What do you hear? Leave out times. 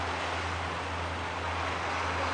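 Steady rushing of waves and wind on the microphone, over a low steady hum.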